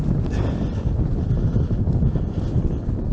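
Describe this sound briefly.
Fat tires of an electric recumbent trike rolling over a leaf-covered dirt trail: a steady low rumble with irregular small knocks from roots and bumps, and wind on the microphone.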